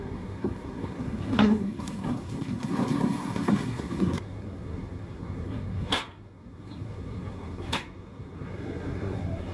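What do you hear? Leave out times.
Sharp metal clanks and knocks as the tailgate locks and chains of a steel tipper trailer are worked open.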